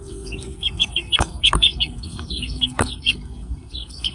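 Ducklings peeping: a scatter of short, high peeps, with two brief louder sounds about a second and a half and three seconds in.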